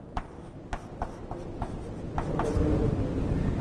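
Chalk tapping and scraping on a blackboard as figures are written: a string of sharp, separate taps for about two and a half seconds, followed by a louder, denser rustling noise near the end.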